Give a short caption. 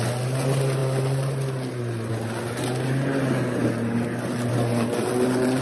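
Ryobi 40-volt brushless cordless push mower running as it mows over grass and dry leaves.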